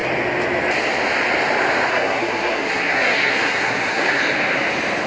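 Steady rushing noise of motorway traffic, with the low hum of an idling engine that drops away about half a second in.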